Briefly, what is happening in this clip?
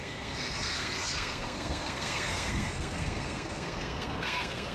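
Brushless electric motors of 6S RC monster trucks whining, rising and falling in pitch several times as the trucks accelerate and slow on wet sand, over a steady rush of noise.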